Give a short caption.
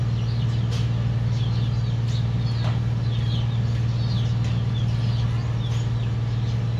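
Chickens clucking and small birds chirping over a steady low hum.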